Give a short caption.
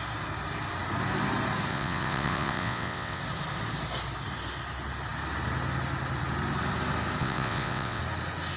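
Heavy Mitsubishi Fuso truck's diesel engine running heavily loaded on a steep climb, its drone rising and falling.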